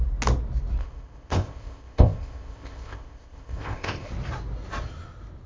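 A stack of baseball trading cards being flipped through by hand: soft sliding and rubbing of card on card, with about five sharp flicks at uneven intervals as cards are moved to the back of the stack.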